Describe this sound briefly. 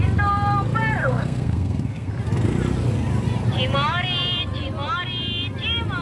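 Busy street-market ambience.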